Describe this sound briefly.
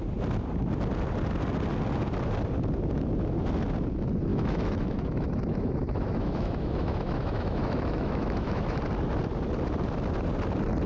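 Loud, steady wind rush of skydiving freefall buffeting the helmet camera's microphone.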